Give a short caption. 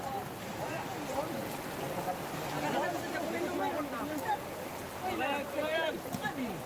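Steady rain falling.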